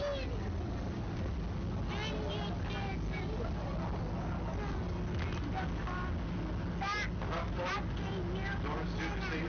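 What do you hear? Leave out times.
Inside a moving city bus: steady engine drone and road rumble, loud and unbroken, with passengers' voices talking over it.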